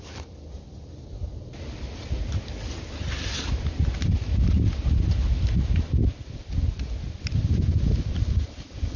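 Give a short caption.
Close handling of hammock suspension gear: a nylon stuff sack and cord rustling and scraping as the cord is pulled out and wrapped around a pine trunk.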